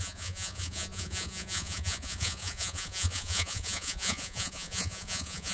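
Silky Bigboy folding pull saw cutting through a hardwood tree trunk, rasping in quick, even back-and-forth strokes.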